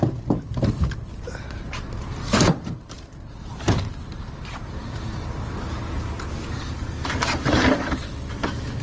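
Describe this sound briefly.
Furniture being handled and loaded into a pickup truck bed: repeated knocks, bumps and scrapes of wood and cushions against the bed and each other, over a steady low rumble.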